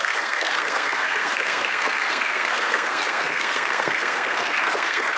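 Audience applauding: dense, steady clapping that begins suddenly.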